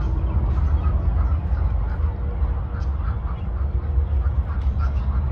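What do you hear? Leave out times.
Birds calling in short, repeated notes over a steady low rumble.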